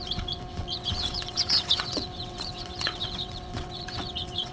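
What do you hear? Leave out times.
A flock of young chicks peeping in rapid, high-pitched runs, with scattered sharp clicks and a faint steady hum underneath.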